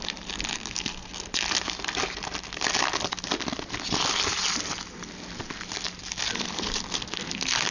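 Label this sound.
foil wrapper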